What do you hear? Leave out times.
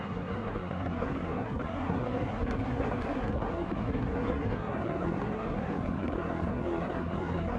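Motorcycle engine running while riding, its note rising and falling several times with throttle and gear changes, under a steady rush of wind and road noise on the bike-mounted microphone.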